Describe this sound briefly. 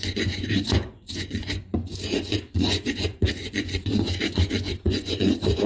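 Pestle grinding green chilies and salt in a stone cobek mortar: quick repeated rasping and knocking strokes of pestle against the mortar.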